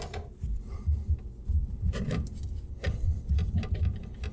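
Hands gripping and turning the white plastic slip nut on a PVC sink P-trap to loosen it: irregular soft plastic clicks and taps over repeated dull low thumps.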